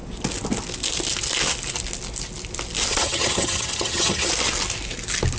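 Foil trading-card pack wrappers crinkling and tearing as packs are ripped open, in an irregular run of crackles with a sharper one a little after three seconds in.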